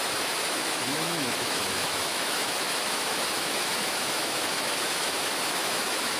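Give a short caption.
White water sliding and cascading down a smooth bedrock slab in a mountain stream: a loud, steady rush.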